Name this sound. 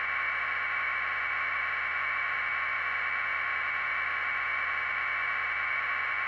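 static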